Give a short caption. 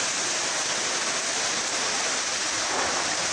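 Steady splashing and rushing water in an indoor swimming pool, with a swimmer kicking along the lane in fins.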